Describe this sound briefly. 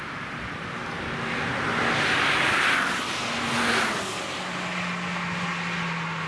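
A string of cars driving past at high speed, one after another. Each engine swells up as it approaches and its note drops as it goes by, with gear changes heard now and then.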